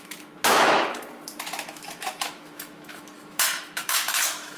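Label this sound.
gunshots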